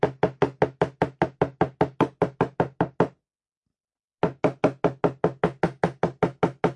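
A clogged pleated paper vacuum-cleaner filter being knocked against a plastic tub to shake the caked dust out: rapid, even knocks about six a second. The knocking stops for about a second midway, then starts again.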